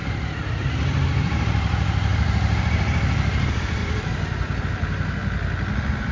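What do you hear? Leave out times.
Engines of a slow convoy of vehicles, cars and a motorcycle, running at low speed as they pass while towing parade floats.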